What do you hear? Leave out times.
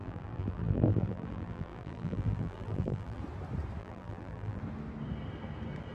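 Street ambience of road traffic running steadily, with faint indistinct voices.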